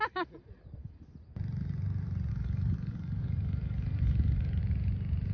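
A person's voice in a few quick bursts at the very start. After a cut, steady wind rumbling and buffeting on the microphone, mostly low and rough.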